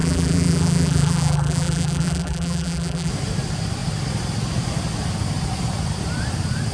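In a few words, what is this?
ambient rumble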